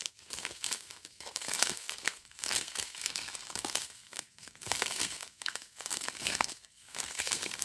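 Small plastic bags of round diamond-painting drills crinkling and crackling irregularly as they are handled on their card strip.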